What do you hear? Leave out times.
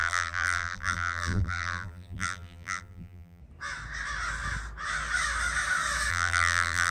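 A flock of crows cawing loudly and nonstop, many calls overlapping.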